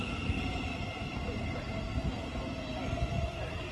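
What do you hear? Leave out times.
Thameslink Class 700 electric multiple unit running past along the platform: a steady low rumble of wheels on rail, with faint steady high-pitched tones above it.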